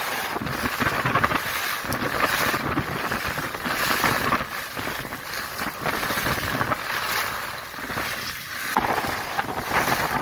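Wind rushing over the microphone at skiing speed, with skis carving on firm groomed snow. The noise swells and dips every second or two as the turns link.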